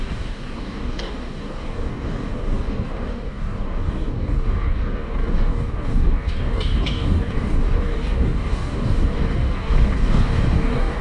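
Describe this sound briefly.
City street traffic: motor vehicles running and passing.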